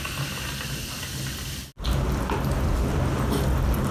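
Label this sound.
pouring soda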